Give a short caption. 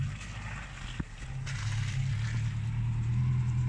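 Loaded Subaru Forester (SH) climbing a short dirt slope.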